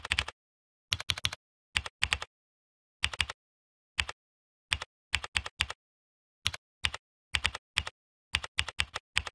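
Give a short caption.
Computer keyboard typing in bursts of keystrokes separated by short pauses.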